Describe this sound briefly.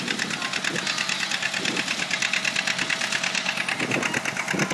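John Deere 60's two-cylinder engine running hard under load as the tractor pulls a weight sled, with a fast, even popping rhythm.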